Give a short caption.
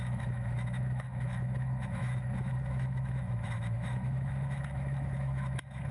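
Polaris RZR side-by-side's engine running steadily as it drives along a dirt trail, heard loud from inside the open cab.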